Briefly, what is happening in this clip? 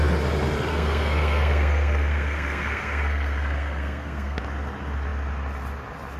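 A road vehicle passing by.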